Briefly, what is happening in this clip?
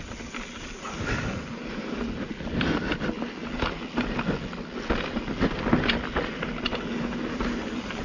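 Mountain bike riding down a dirt trail: continuous rolling noise of tyres over dirt and rocks, with frequent rattles and knocks from the bike.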